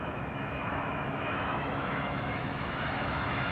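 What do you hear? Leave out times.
Boeing 777-200ER airliner landing, its two Pratt & Whitney PW4000 turbofans whining over a loud jet rush.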